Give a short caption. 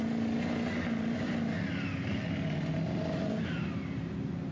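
Lifted mud truck's engine revving hard while bogged in deep mud.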